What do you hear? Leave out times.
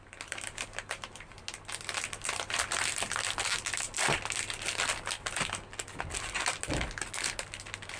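Plastic wrapper of a chocolate monaka ice cream sandwich crinkling as it is unwrapped by hand.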